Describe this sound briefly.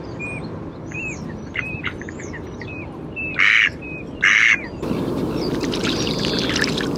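Mallard quacking.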